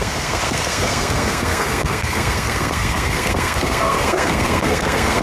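Steady rain falling, with many irregular sharp hits of single drops over the even hiss.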